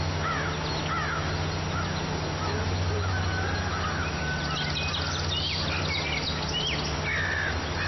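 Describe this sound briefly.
Outdoor ambience of birds calling repeatedly in short clusters, over a steady low hum.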